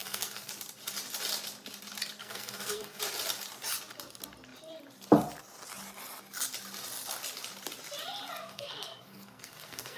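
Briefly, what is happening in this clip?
Close-up eating sounds: a tortilla chip and a burrito being chewed.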